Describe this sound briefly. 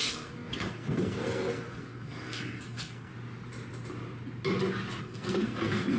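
Clattering and clinking of a foil-lined metal baking sheet as it is carried to the oven and put in on the oven rack, with several sharp knocks and some rustling of the foil.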